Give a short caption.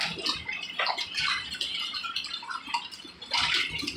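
Hail falling.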